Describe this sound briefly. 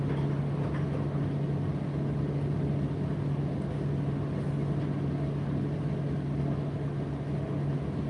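Indesit IDC8T3 8 kg condenser tumble dryer running mid-cycle: a steady low motor hum with the whir of the turning drum and fan, and a few faint ticks.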